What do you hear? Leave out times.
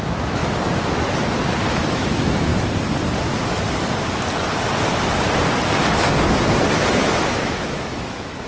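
Sea surf and wind swelling gradually from near nothing.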